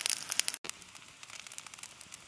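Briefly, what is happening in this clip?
Sliced onions frying in hot oil in a large cauldron: a loud, dense sizzle full of crackles.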